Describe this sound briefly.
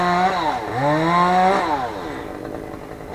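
Chainsaw cutting the top out of a spruce, revved in about a dozen bursts, its pitch climbing and falling with each.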